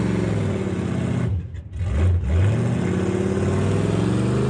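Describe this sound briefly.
Big-block V8 engine of an old pickup truck held at high revs in a burnout, its rear tyres spinning on the pavement.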